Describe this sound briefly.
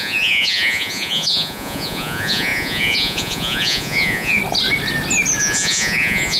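Garden birds chirping and twittering, faint.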